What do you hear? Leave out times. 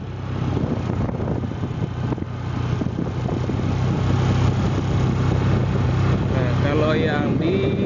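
Engine and road noise from a vehicle driving along a road.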